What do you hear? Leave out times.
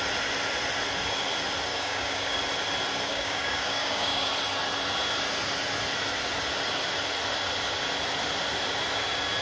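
Panasonic hair dryer running steadily close by: a constant rush of blown air with a faint motor whine.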